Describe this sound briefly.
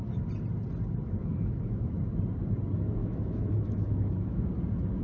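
A BMW E39 523i's 2.5-litre straight-six, heard from inside the cabin while driving, over a steady tyre and road rumble.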